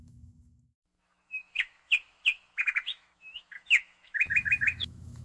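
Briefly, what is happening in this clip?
A run of loud bird chirps and tweets, short calls with a few rapid trills, on a sudden dead-silent background.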